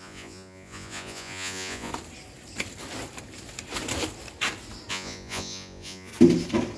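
Cats eating dry kibble off concrete, an irregular run of small crunches and clicks as they chew and pick up the pellets, with a brief louder sound near the end.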